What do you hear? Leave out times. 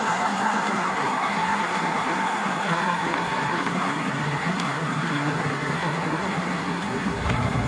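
Model railway diesel locomotive and coaches running on the track: a steady engine-like hum with a constant high whine.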